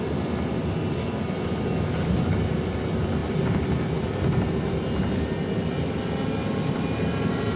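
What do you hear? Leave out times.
Cabin noise of a moving BKM-32100D trolleybus: the electric traction drive's steady whine over rolling and road noise.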